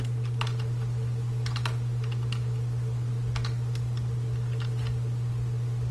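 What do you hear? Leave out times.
Pocket calculator keys being pressed, a scattered run of small clicks, over a steady low hum.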